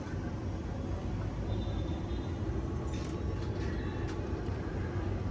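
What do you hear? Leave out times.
Steady rumble of street traffic.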